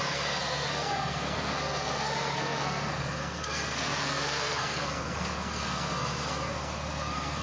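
Engine of a straw-gathering machine converted from an old rice harvester, running steadily at work, with a faint whine that wavers up and down in pitch above its hum.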